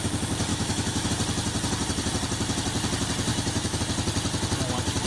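Yamaha Jupiter Z1's small single-cylinder four-stroke engine idling steadily with its valve cover off, the valvetrain exposed and flinging oil, just after the valve clearances were reset.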